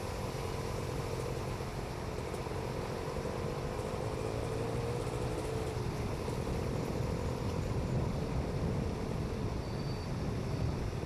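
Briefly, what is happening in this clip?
Traffic on a rain-flooded city road: cars and motorcycle engines running close by with a steady low rumble.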